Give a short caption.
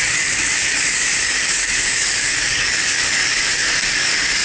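Ice fountains, small indoor pyrotechnic spark fountains, hissing steadily as they spray sparks. The hiss drifts slowly lower in pitch as they burn.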